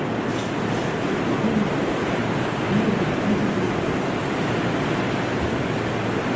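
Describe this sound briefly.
Torrential cloudburst rain pouring down, a steady, dense hiss of heavy rain that does not let up.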